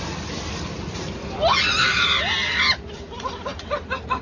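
Splash of a swimmer dropping into the lake, then a woman's loud, high-pitched scream for about a second, followed by quick short bursts of giggling.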